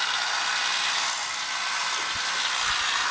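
Steady hissing noise from nearby building work.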